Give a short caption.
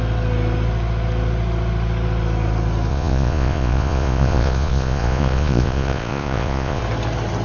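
Diesel engine of a CAT compact track loader running steadily as the machine drives with a grapple bucket full of manure and straw bedding.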